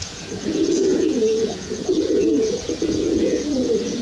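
Kamagar pigeons cooing: a run of low coos, one after another.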